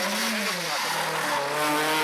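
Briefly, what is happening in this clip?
Rally car engine running hard through a tight corner.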